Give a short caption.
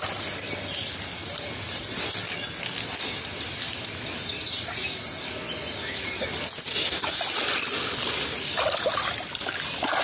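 Pond water splashing, sloshing and trickling as a cast net is hauled in through the shallows by hand.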